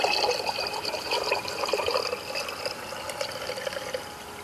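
Gasoline being poured into a glass mason jar already holding corn oil, splashing and filling. The stream is loudest at the start and stops a little after four seconds in.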